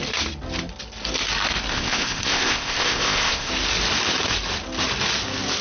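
Thin plastic bag crinkling and rustling in irregular bursts as hands pull it off a boxed speaker, loudest in the middle.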